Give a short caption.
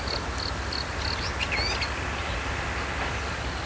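Birds calling faintly: two runs of about six short, evenly spaced high chirps, plus a few quick downward-sweeping calls, over a steady low outdoor background.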